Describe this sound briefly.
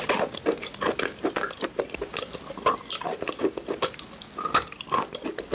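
Close-miked wet chewing and lip-smacking of a cream cake coated in dark cookie crumbs, a dense run of quick, sticky mouth clicks with no pause.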